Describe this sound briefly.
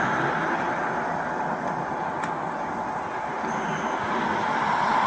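Traffic noise from cars passing on the street.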